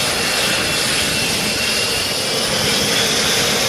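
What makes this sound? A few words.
jet engine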